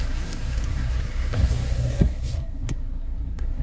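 Steady low rumble of a car idling in traffic, heard from inside the car. About two seconds in there is a brief whine and a thump, after which the hiss of outside noise drops away.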